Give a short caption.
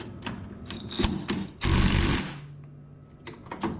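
DeWalt cordless impact driver driving the vise screw of a metal-cutting bandsaw tight.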